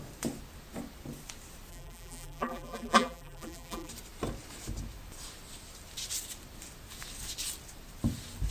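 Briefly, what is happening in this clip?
Scattered light knocks, clicks and rubbing of steel scythe parts and bolts handled on a wooden workbench as a metal bracket is fitted onto the handle.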